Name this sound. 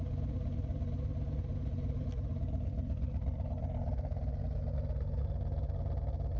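car exhaust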